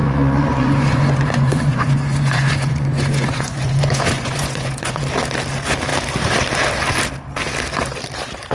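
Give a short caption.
Plastic-wrapped packs of crackling-ball fireworks and their cardboard box being handled, with crinkling wrap, rustles and scattered small clicks.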